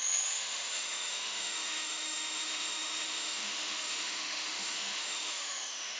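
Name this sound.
angle grinder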